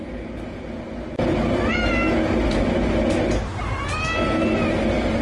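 Munchkin Napoleon cat meowing twice, a short rising meow about one and a half seconds in and a longer one about three and a half seconds in, begging for treats. A steady background hum runs underneath and gets louder just before the first meow.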